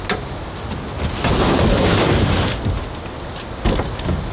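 Homemade slide-out camper extension being pulled out of a pickup truck bed: a click, then a rough sliding scrape lasting about a second and a half, then a knock about three and a half seconds in.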